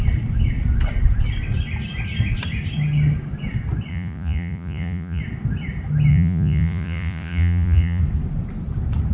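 A songbird singing a rapid series of repeated, falling two-part notes, about two or three a second, stopping shortly before the end. Underneath, a low rumble of wind and water, and a steady low hum that comes in briefly twice.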